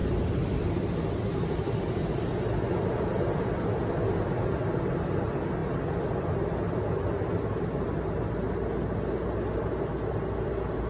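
Automatic car wash heard from inside the car's cabin: a steady rushing drone of water spray pouring over the windshield and body, with the wash equipment running.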